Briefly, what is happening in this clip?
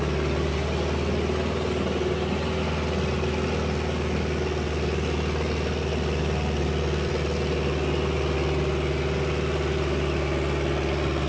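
Sonalika DI 750 tractor's diesel engine working steadily under heavy load as it drags a 22-disc harrow through the soil, its pitch holding level throughout.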